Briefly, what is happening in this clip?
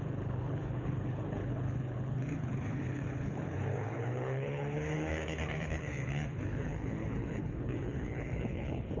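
Motorcycle taxi's engine running steadily during a ride.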